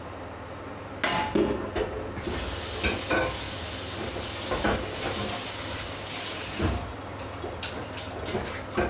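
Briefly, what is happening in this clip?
Washing up at a kitchen sink.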